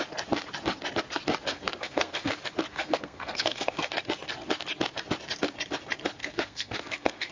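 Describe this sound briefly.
Close-miked chewing of a mouthful of spicy peanut dish: a dense, continuous run of wet mouth clicks and smacks, with short pauses between bites.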